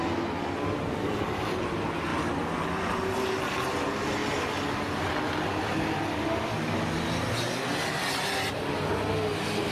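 Small race-car engines running hard around an oval track, their pitch rising and falling as the cars accelerate and lift off, with a brief hiss about two-thirds through.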